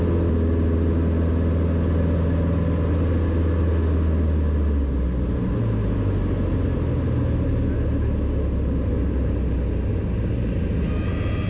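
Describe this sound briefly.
Cessna 152 Aerobat's four-cylinder Lycoming engine and propeller droning steadily, heard from inside the cockpit during aerobatic manoeuvres.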